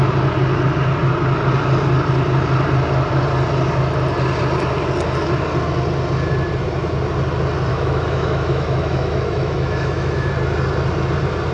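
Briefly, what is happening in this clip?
Union Pacific diesel-electric freight locomotives working hard under load, a steady deep engine drone.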